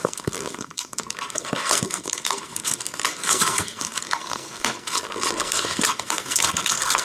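Plastic packaging bag crinkling and crackling as it is opened and handled, an irregular string of sharp crackles.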